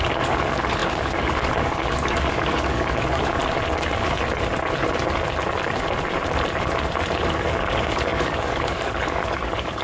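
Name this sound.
crackling noise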